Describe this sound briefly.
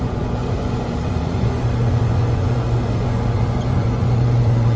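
The Massey Ferguson 4900's Cummins 903 V8 diesel, heard from inside the cab, running steadily under load as the tractor pulls a grain drill across the field.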